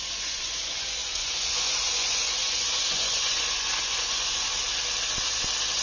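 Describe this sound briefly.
Raw bacon strips sizzling in a hot frying pan.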